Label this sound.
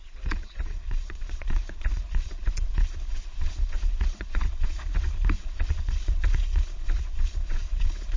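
camera shutter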